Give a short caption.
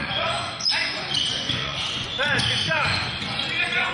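A basketball being dribbled on a hardwood gym floor during a game, under a steady background of indistinct voices from players and onlookers in a large hall.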